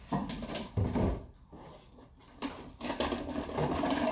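A single heavy thump close by, about a second in, then faint household background noise in a small kitchen.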